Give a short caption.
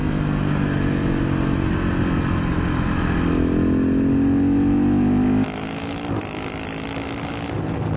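KTM 690 SMC R's single-cylinder four-stroke engine under way, pitch climbing as it pulls through the revs and falling away when the throttle is shut.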